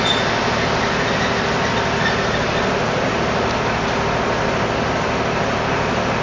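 Diesel engine of the DE 520 diesel-electric locomotive running steadily as the locomotive moves slowly along the track on its own.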